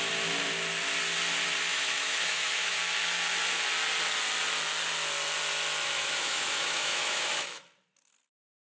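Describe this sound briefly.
Supercharged engine of a modified pulling tractor running hard under load while pulling a sled.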